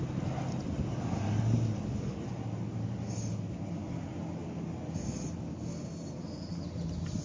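Steady low engine drone under a rushing noise, with a few short high chirps over it.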